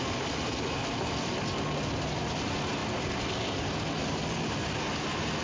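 Mud truck on tall tractor tires, its engine running loud and steady as the truck churns through a mud pit.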